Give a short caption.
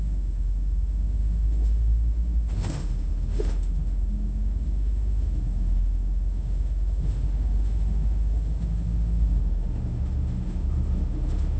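Scania CN270UB city bus's 270 hp diesel engine running under way, heard from the driver's cab, its pitch rising and falling as the bus speeds up and slows.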